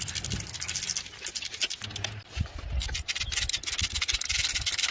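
Hand ratchet clicking in quick runs while an alternator mounting bolt is run in, with low knocks from the tool and hand moving against the engine.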